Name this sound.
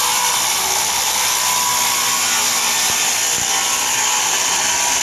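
circular saw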